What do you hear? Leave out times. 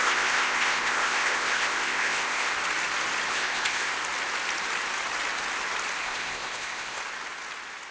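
Large audience applauding in a concert hall.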